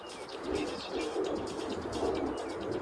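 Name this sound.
bird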